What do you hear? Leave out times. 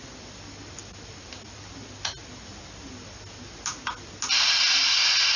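A few faint clicks over near silence.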